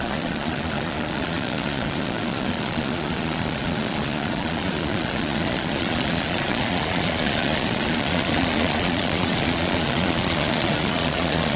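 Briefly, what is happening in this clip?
Muddy floodwater from a breached dam rushing past in a fast, churning torrent: a steady, loud rushing noise that grows slightly louder.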